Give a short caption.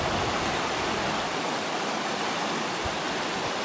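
River rapids rushing over rocks, a steady roar of whitewater.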